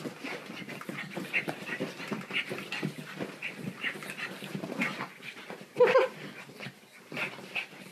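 Pug breathing hard in rapid, irregular puffs while it scuffles about on a bed. About six seconds in there is a sudden loud, pitched two-part cry.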